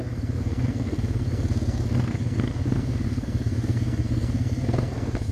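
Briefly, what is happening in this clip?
ATV engine running steadily under way on a dirt trail.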